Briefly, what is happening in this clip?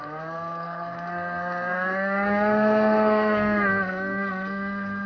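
Engine of a radio-controlled Cherokee 140 model airplane, its pitch dropping and rising about half a dozen times as the throttle is worked while it taxis over grass.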